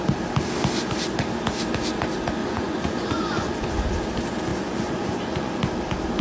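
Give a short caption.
Domestic cat purring steadily while being stroked: a low, continuous throbbing, with faint scattered clicks and rustles from the hand on its fur.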